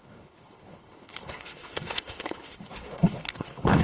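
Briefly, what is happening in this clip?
A bear moving heavily through brush.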